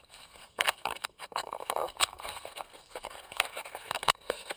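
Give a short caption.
Helmet-mounted GoPro rattling and scraping in its case as a mountain bike jolts down a rocky dirt trail.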